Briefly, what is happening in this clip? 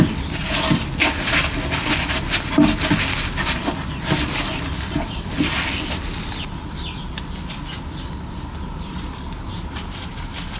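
Hands working on small metal engine parts: irregular clicks, light clinks and scraping or rubbing.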